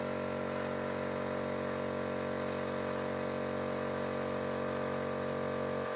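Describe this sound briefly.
MultiPro 3/4 HP electric air compressor (DCC-075/10 OW) running steadily, motor and pump going as it fills its tank.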